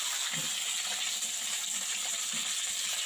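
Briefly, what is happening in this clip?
Pieces of katla fish frying in hot oil in a wok, a steady loud sizzle that is strongest just after the fish go in and gradually eases off.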